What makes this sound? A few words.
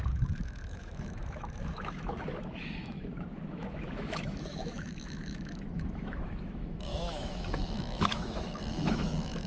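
fishing reel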